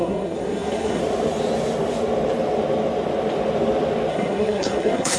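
Forge running with a steady hum, and near the end a couple of sharp metallic clinks as the tongs set the glowing steel blank on the steel block.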